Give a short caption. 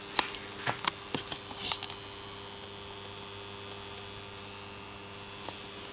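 Steady electrical mains hum from a burning Tesla SHC 400 W high-pressure sodium lamp.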